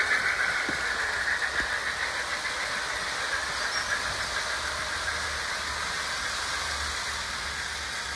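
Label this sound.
model train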